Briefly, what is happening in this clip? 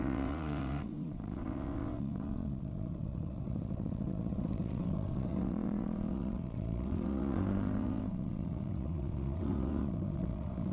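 Yamaha WR dirt bike engine heard from on the bike, running hard down a trail, its pitch rising and falling over and over as the throttle is opened and shut.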